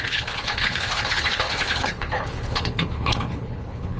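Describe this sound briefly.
A truck engine idling with a steady low rumble.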